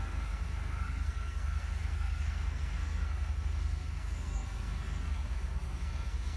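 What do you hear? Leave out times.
Tabby cat purring steadily while its head is stroked.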